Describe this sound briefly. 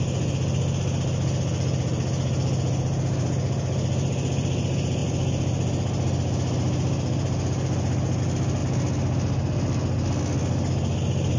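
Boat engine running steadily, a constant low hum with no change in speed.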